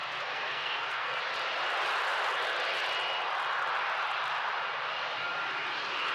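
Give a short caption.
F-35B's F135 jet engine and lift fan running at high power while it hovers.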